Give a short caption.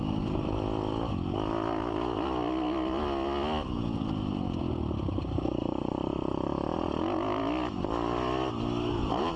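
Pit bike's single-cylinder four-stroke engine under hard riding, its pitch climbing and dropping back again and again as the throttle is opened and closed and gears are changed.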